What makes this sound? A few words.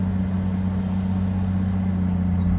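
bulldozer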